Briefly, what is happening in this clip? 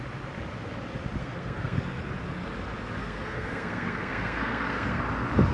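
Street traffic on a snow-covered road: car engines and tyres running through snow.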